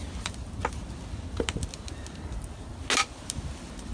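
An axe striking wood with one sharp, heavy blow about three seconds in. A few lighter knocks and clicks come before and after it.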